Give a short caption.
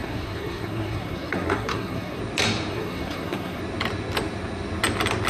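Metal clicks and taps from handling a lathe's quick-change tool post and its lever, over a steady low hum.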